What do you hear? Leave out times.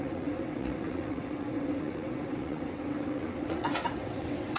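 Steady hum of a kitchen vent hood fan over steak sizzling in a hot skillet, with several short metallic clanks of pans, lid and tongs.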